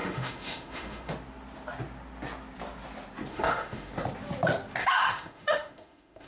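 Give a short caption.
Cavalier King Charles Spaniel puppy play-barking: short, scattered barks and yips.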